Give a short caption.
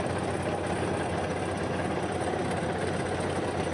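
Asphalt paver running steadily as its screed spreads hot asphalt: a continuous engine hum with machine noise.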